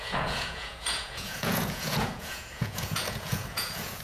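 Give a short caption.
A cardboard carton's packing tape being slit open along the top seam, with rasping, scraping cuts and a few sharp knocks as the box is handled.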